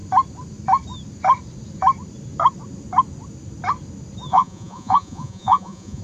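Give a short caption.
White-breasted waterhen call.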